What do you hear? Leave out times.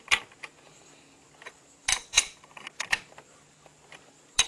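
Hand ratchet and socket working the variator nut on a GY6 150cc engine: a few scattered metallic clicks and clinks as the ratchet is swung. A faint steady low hum lies underneath.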